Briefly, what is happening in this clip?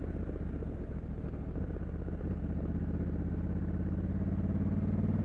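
2021 Honda Africa Twin 1100 DCT's parallel-twin engine running while ridden at an easy pace in D mode, its note rising and falling. There are several short louder moments along the way.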